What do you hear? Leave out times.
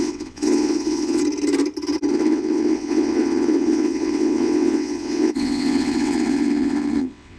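Turning tool cutting into the face of a wooden bowl blank spinning on a wood lathe.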